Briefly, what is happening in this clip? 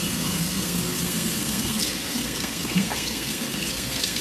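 Kitchen faucet running into a stainless steel sink while hands are washed under the stream.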